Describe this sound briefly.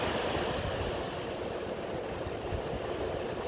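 Rough surf breaking and washing up a sandy beach, a steady rushing noise, with wind buffeting the microphone.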